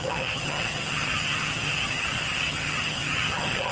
MaoPuKeng Wetland Park, Puli Township - Frogs chirping
Frogs chirping, Insects sounds, Wetland, Dogs barking
Zoom H2n MS+ XY